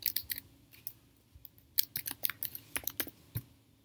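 Computer keyboard typing: a short run of keystrokes, a pause of over a second, then a longer run of keystrokes.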